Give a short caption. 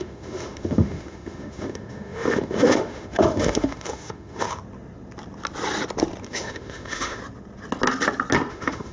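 Cardboard trading-card box being unpacked by hand: lids lifted off, inner cardboard boxes and their contents handled, and plastic packaging crinkling, in irregular rustles, scrapes and light knocks.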